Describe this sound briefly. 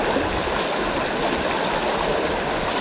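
Steady rushing of flowing water, like a stream or small river running.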